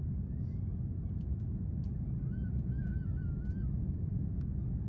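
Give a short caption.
Steady cabin roar of an Airbus A330-200 on final approach with its flaps extended: engine and airflow noise, heaviest in the low end.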